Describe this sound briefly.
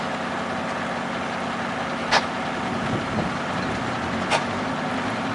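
Engine powering a circular sawmill, running steadily with a low pitched drone.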